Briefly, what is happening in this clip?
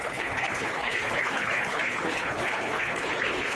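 Crowd applauding steadily, a dense patter of many hands clapping, with voices mixed in.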